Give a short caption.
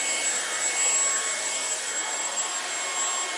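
Tineco A10 Essentials cordless stick vacuum running on max power.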